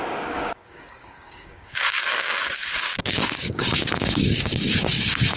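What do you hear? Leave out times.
Stick (shielded metal arc) welding arc crackling and sizzling with dense sharp pops as a coated electrode burns onto steel.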